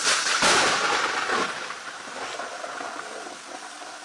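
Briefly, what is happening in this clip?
King crab shell being cracked and broken apart by hand.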